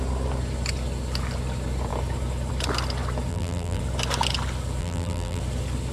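Water splashing a few times as a hooked redfish is brought alongside the boat and netted, over a steady low hum.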